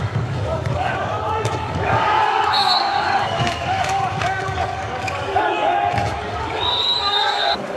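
Handball bounced on an indoor court during play, with players and bench shouting throughout. Two brief high squeaks come about three seconds in and again near the end.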